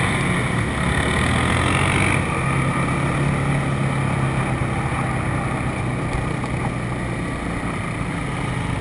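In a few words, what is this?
ATV engine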